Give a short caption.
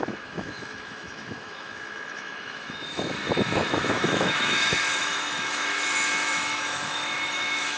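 A construction power tool working on brickwork.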